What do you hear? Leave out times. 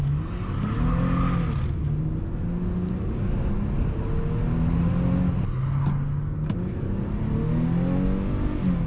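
Mercedes-Benz C350's 3.5-litre V6 pulling hard from first gear.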